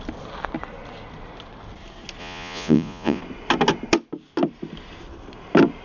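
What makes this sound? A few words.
bait boat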